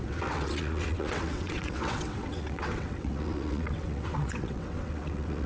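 Soft footsteps and handling noises from a handheld camera being walked across a carpeted room, a light thud or click roughly every second, over a steady low hum.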